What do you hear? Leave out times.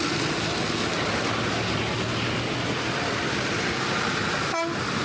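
Passenger train running along the track at a distance, a steady wash of rolling noise mixed with wind, with a couple of short horn toots.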